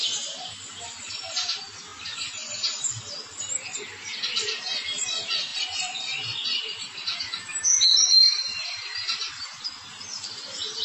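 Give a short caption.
Many small birds chirping and twittering in quick, overlapping calls, with a few faint low thumps scattered through.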